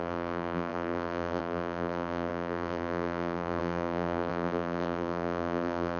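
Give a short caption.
River whitewater rushing around a kayak running a rapid, with wind buffeting the microphone.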